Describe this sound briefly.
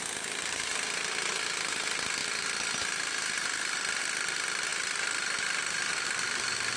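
Capri Twin Power CP35205 half-inch pneumatic impact wrench hammering continuously in reverse against a torque tester, at full throttle, building torque.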